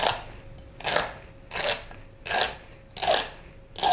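Chef's knife slicing through a bundle of celery stalks and meeting a wooden cutting board: six cuts at an even pace, a little faster than one a second.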